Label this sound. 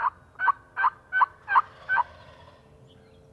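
turkey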